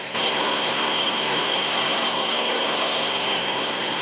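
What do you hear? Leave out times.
Jet engines of two-seat Super Hornet fighter jets running on the flight line, a loud steady whine with high tones.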